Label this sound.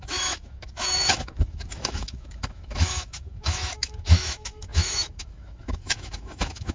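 cordless drill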